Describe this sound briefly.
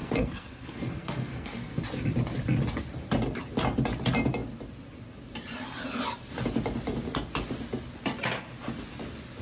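Minced pork, onion and tomato sizzling steadily in a wok over a gas burner.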